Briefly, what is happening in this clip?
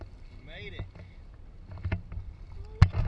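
A car driving through a shallow creek ford: water washing and splashing around the tyres over the running engine, with a number of short, sharp knocks along the way.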